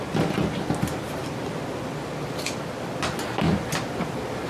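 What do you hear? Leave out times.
Craft materials and tools handled on a cutting mat: a few light clicks and taps over a quiet room.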